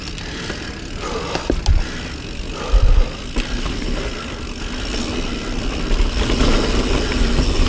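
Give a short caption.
Niner Jet 9 RDO mountain bike ridden over dirt singletrack: a steady rush of tyres rolling on sandy dirt, with rumbling surges and scattered sharp knocks and rattles from the bike as it goes over bumps.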